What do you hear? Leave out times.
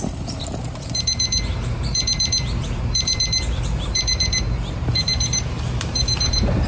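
Chicken leg quarters sizzling on a gas grill grate, with a few light clinks of tongs as they are turned.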